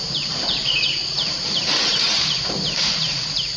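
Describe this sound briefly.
A steady high-pitched hum and a low hum.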